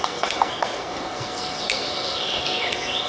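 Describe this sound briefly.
Small songbirds chirping and singing.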